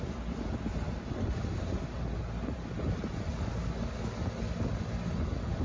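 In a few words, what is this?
air conditioner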